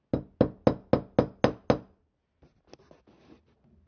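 Polished leatherworking hammer tapping gently on baseball stitches in a leather wrap over a hollow tool handle: seven quick, light blows, about four a second, flattening the stitches so the holes close. Faint handling noise follows.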